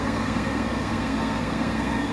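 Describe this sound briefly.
Heavy truck engine running steadily while a grapple truck handles bridge timbers.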